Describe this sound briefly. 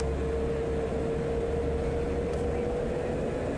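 Jet airliner engines heard from inside the cabin: a low rumble under a steady whine.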